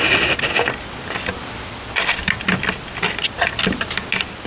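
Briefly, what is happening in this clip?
Close handling noise: scattered sharp clicks and a few short bursts of rustling, like clothing and gear being moved right next to the microphone.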